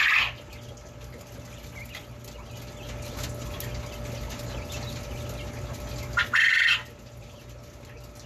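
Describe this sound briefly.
Caged coturnix quail calling.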